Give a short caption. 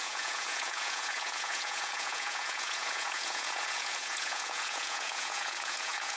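Chicken pieces frying in a skillet of hot oil: a steady sizzle of bubbling oil, thick with fine crackles.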